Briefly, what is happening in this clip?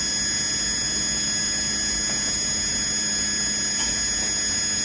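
Printrbot Play 3D printer's stepper motor whining steadily with several constant high tones as it slowly lowers a pipette tip-comb into a well plate.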